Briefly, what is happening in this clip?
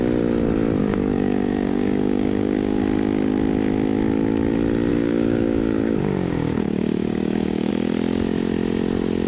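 Motorcycle engine running steadily as the bike is ridden, recorded from the rider's seat. Its pitch dips and climbs several times as the throttle is eased off and opened again.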